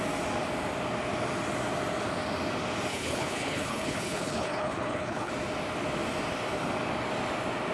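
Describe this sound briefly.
Steady jet aircraft noise.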